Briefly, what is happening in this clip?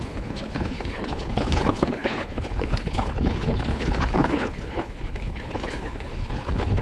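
Wind buffeting the microphone of a camera on a mountain bike riding downhill, over the rumble of tyres on a rough trail and frequent rattling knocks from the bike.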